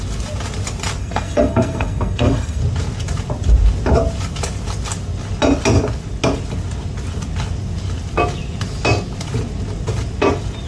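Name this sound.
wooden spoon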